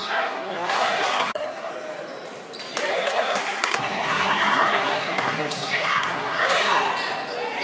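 Basketball bouncing on a hardwood gym court during play, with several sharp bounces, over crowd voices and shouts that echo in the large gym.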